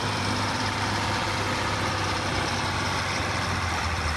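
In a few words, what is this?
motor grader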